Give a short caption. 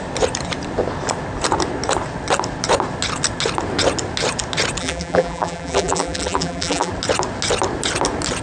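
Hairdressing shears snipping wet hair in scissor-over-comb cutting: quick runs of short, crisp snips.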